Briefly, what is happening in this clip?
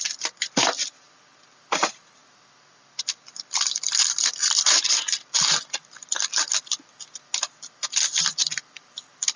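Hands opening a sealed trading-card box and handling the cards inside: irregular bursts of crinkling wrap and cardboard with sharp clicks, coming in clusters with short pauses between.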